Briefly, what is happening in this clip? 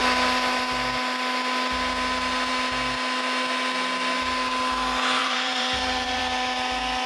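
Electric heat gun running steadily, its fan motor giving an even whine over a rush of hot air while shrinking heat-shrink tubing onto a soldered battery cable terminal.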